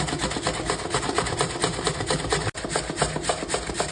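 Carrots being grated by hand on a grater: quick, even rasping strokes, several a second, with a brief break a little past halfway.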